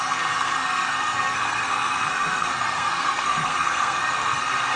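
Handheld electric heat gun running steadily, blowing hot air to shrink heat-shrink tubing over crimped butt connectors on a cable joint. It makes an even rush of air with a steady tone in it.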